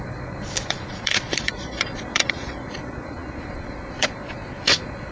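A handmade paper wallet being handled and opened: scattered light paper rustles and clicks, a cluster of them about a second in, and a sharper snap of paper near the end.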